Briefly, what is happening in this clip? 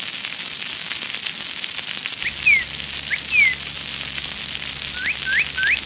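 Steady hiss of spraying, splashing water with a bird chirping over it.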